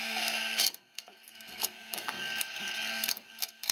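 Metal scraper scraping and clicking against a 3D printer's build plate as a finished print is pried off, with a few sharp clicks near the end. A steady machine hum fills the first second, then drops away abruptly.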